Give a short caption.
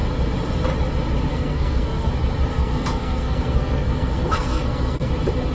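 Car engine idling, heard from inside the cabin as a steady low rumble, with a few faint clicks.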